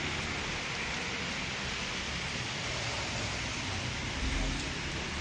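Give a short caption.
Heavy rain pouring onto a flooded street: a steady, dense hiss of rain hitting water.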